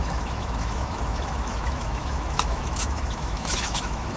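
Steady trickling, like running water, over a low rumble, with a few light clicks about halfway through.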